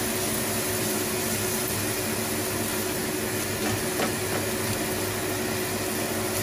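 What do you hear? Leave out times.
Steady motor hum with a faint hiss. Now and then a light click as a plastic spatula stirs shredded carrots in a dry non-stick frying pan.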